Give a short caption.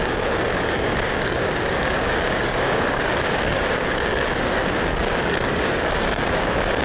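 Wind rush and engine noise of a motorcycle riding on an open road.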